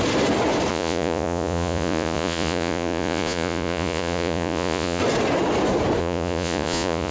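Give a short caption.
A train's railroad cars rolling past close by: a steady rumble of steel wheels on rail with scattered clicks over the rail joints.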